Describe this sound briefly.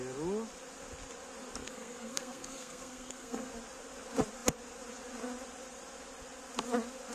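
A honey bee colony humming steadily in an open wooden hive. Sharp knocks and clicks are scattered through it.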